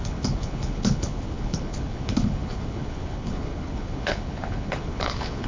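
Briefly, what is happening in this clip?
Tarot cards being shuffled and handled: a quick, irregular run of faint light clicks as the cards knock together, thinning out.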